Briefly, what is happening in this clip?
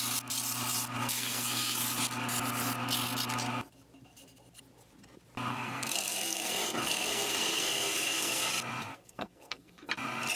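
Turning tool cutting a spinning wood handle on a wood lathe: a steady scraping hiss with the lathe motor humming underneath. It comes in several short takes that break off abruptly into near silence.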